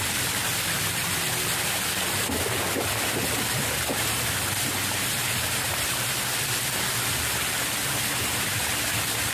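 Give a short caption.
Steady hiss of falling water.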